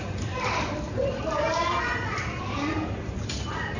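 Children's voices at play, with indistinct chatter and no clear words.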